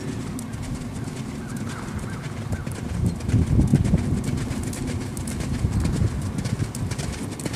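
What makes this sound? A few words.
horse hooves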